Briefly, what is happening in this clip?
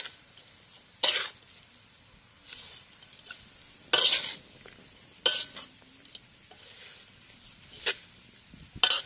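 A spatula scraping and knocking against a large metal wok in irregular strokes as a load of crickets and green onions is stir-fried.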